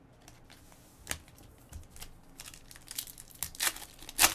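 Foil wrapper of a trading card pack crinkling and tearing as it is opened by hand, starting as a few scattered crackles and growing louder and denser near the end.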